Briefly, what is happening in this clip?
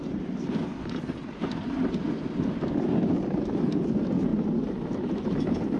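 Wind rushing over the microphone of a dog sled running across snow.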